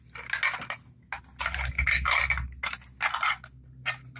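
Thin plastic wrapping crinkling and rustling in irregular bursts as a small plastic Mini Brands toy capsule is handled and unwrapped.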